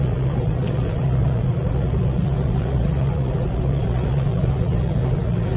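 A steady low hum over a soft rushing noise, with no distinct events.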